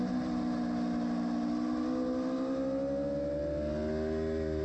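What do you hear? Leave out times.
Aprilia sportbike engine at full throttle, seen from the rider's seat: its pitch climbs through the gears with short drops at each upshift up to about 144 mph.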